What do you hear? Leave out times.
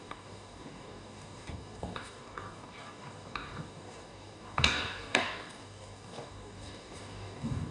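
Sugarcraft tools handled on a plastic veining board.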